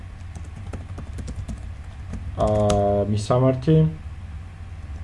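Typing on a computer keyboard: quick, irregular key clicks as code is entered.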